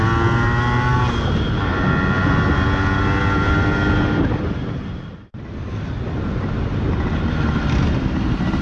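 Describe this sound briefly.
Motorcycle engine running under way, its pitch climbing steadily as it accelerates.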